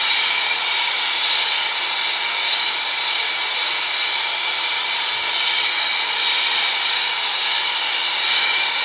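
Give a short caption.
Nitrogen purge gas flowing steadily through freshly brazed copper refrigerant lines, a continuous hiss with a faint steady whistle, left running so the joint cools under nitrogen.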